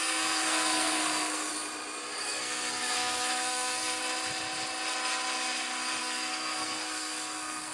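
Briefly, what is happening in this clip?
T-Rex 600 radio-controlled helicopter with a Bell LongRanger scale body flying: a steady high whine of motor and rotor blades that swells and fades several times as it passes back and forth. Its pitch slides with each pass.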